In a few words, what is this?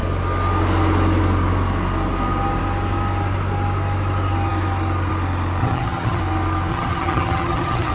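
tractor engine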